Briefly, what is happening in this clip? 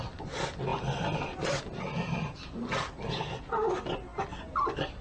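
A dog making short whimpers and grunts amid a run of brief clicks and scuffs.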